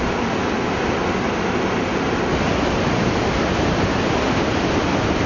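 The roar of the Iguaçu Falls: a steady, even rush of water plunging over the cliffs into the gorge.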